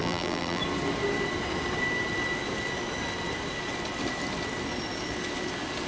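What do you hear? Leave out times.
Passenger coaches of an arriving express train rolling slowly past, wheels and brakes squealing in several long steady tones as the train slows for its halt, getting gradually quieter. Heavy rain hisses underneath.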